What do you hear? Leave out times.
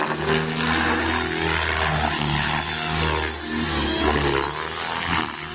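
Align T-Rex 600E electric RC helicopter flying aerobatics: the main rotor's buzzing chop rises and falls in pitch and loudness as it manoeuvres, with a thin high whine from the electric motor and drive gears on top.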